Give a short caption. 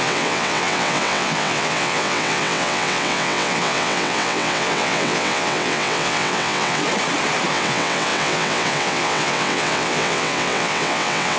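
River water rushing, a steady even noise with no breaks.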